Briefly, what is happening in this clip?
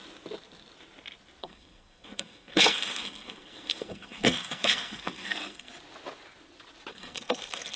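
Glass jars of grain knocking sharply against the wooden shelf of a bird feeder as they are set upside down, with a rattling rush of dried corn kernels and grain spilling out onto the wooden tray.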